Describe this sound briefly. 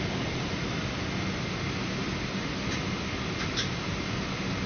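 Steady low rumble and air-conditioning hiss inside a Boeing 777's passenger cabin as the airliner moves on the ground.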